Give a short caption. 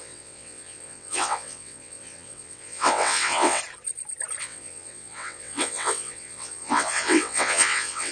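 Water splashing.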